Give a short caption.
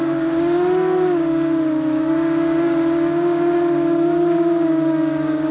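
ZMR250 quadcopter's brushless motors and propellers whining steadily, heard from a camera mounted on the drone. The pitch wavers a little with throttle.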